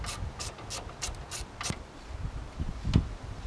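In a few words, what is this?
ratchet wrench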